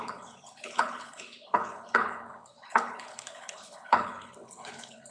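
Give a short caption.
Green chilies being crushed by hand in sambal on a plastic plate.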